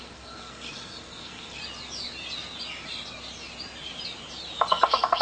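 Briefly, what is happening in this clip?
Birds chirping.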